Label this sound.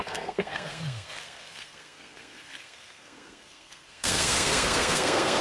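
gunshot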